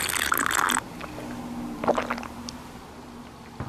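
A person drinking juice from a bottle: gulping and swallowing in the first second, then quieter mouth and lip sounds with a small click near the end.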